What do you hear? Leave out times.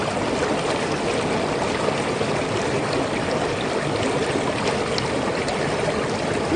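Shallow river rushing and babbling over stones and pebbles, a steady flow.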